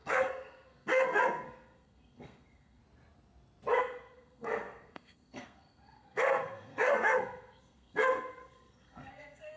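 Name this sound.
dog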